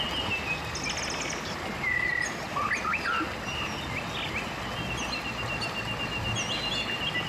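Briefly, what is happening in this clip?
Shallow river water rushing and gurgling steadily over rocks, with several birds chirping and calling over it in short, quick notes.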